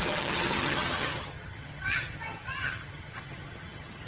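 A steady rushing hiss that cuts off abruptly about one and a half seconds in. After that come short, high voices of children in the background.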